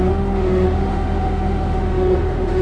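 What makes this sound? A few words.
pile press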